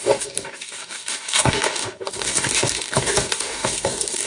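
Plastic shrink-wrap on a paper instant-noodle cup crinkling as fingers pick at it and peel it: faint, irregular crackles, a little louder and busier from about a second in.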